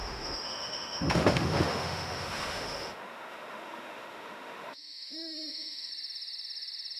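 Night-time soundscape: crickets chirping in a fast, steady pulse, with a short owl hoot a little past halfway. About a second in, a rush of noise lasting under two seconds.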